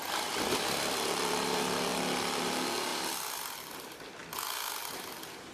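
Handheld electric bag-closing sewing machine running as it stitches shut the top of a filled woven compost bag: a steady motor hum for about three seconds, then a shorter, noisier second run about four seconds in.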